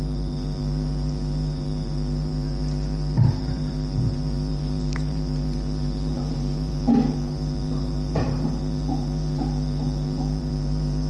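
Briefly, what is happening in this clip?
Steady electrical mains hum on the microphone and sound system, a low buzz with many overtones.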